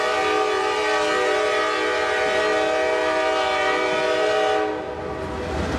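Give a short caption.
Norfolk Southern diesel freight locomotive air horns.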